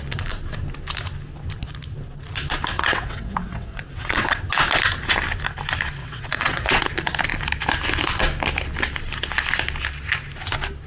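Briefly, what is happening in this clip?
A Kinder Surprise egg being unwrapped by hand.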